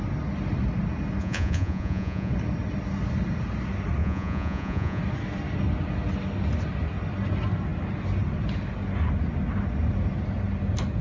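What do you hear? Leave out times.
Steady low hum of a jewelry laser welding machine's cooling fan running, with a few sharp clicks.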